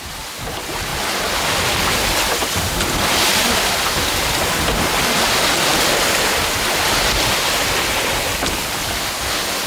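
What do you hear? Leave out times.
Wind buffeting the microphone over the rush of waves along the hull of a sailboat under way.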